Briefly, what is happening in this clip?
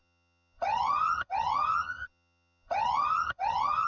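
Siren alarm sounding as a countdown timer runs out.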